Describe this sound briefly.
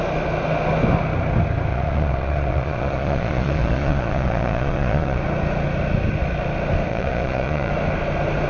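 Honda Super Cub 110's small air-cooled single-cylinder four-stroke engine running steadily under way, with wind and road noise.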